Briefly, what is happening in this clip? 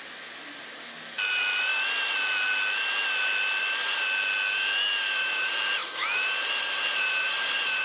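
Weldy EX2 handheld plastic extrusion welder running: a steady hot-air hiss under a motor whine.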